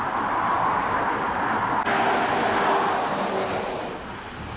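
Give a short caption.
Highway traffic noise: a steady stream of cars and lorries going by, swelling and fading as vehicles pass.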